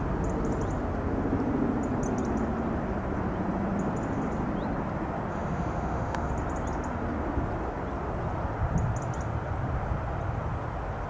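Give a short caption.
Distant Boeing CH-47 Chinook twin-rotor helicopter in flight.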